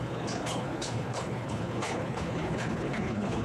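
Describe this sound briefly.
Steady low hum, as of a running ceiling fan.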